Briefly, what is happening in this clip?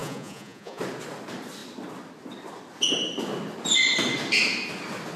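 Boxing gloves landing in light sparring, a string of thuds.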